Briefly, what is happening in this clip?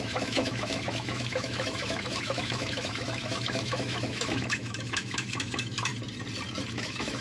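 A thin ube and milk mixture being stirred continuously in a metal pot as it heats on the stove.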